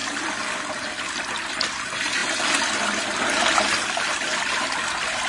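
Water poured from a bowl over raw pork pieces in a bamboo basket, running and splashing steadily through the meat and the weave into a basin below as hands rinse it.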